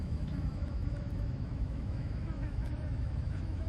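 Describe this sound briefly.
Steady insect buzzing and droning with a low rumble underneath, and a few faint clicks scattered through it.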